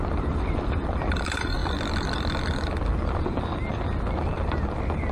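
Light rain falling steadily on the lake and bank, with a low rumble of wind on the microphone. A brief sharp clatter about one and a half seconds in, and a few faint short chirps.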